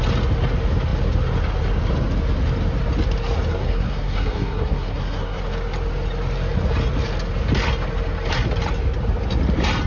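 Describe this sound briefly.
Lovol 504 tractor's diesel engine running steadily under load while pulling a plough, heard from on board.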